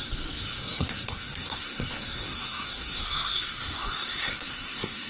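Night insects chirring steadily, with a faster high ticking call joining for about three seconds. Four sharp clicks come close together around one and a half seconds in.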